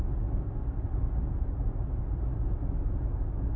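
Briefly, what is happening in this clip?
Steady low rumble of tyre and wind noise inside the cabin of a 2020 Range Rover Evoque cruising at highway speed.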